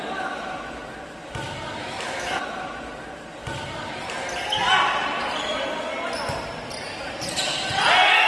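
A volleyball rally in a large, echoing gym: the ball is hit several sharp times as it is passed, set and spiked, while players and spectators shout. The shouting swells louder near the end.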